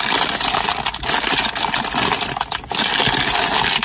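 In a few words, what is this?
chip bag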